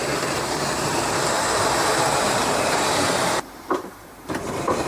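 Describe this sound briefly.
H0-scale model train running: the motor of an SU42 diesel locomotive model, built on a Mehano 'Southern' loco, whirring as it hauls a double-deck coach, with the wheels running over the track.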